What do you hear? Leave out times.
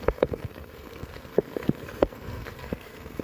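Heavy rain falling, with a low rumble that swells and drops as the wind gusts and scattered sharp taps. The overall level jumps up and down abruptly several times.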